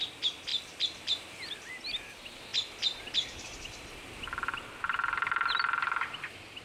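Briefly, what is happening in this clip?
Several songbirds singing and calling.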